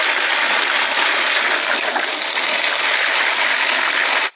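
Steady rushing of running water, cut off abruptly near the end.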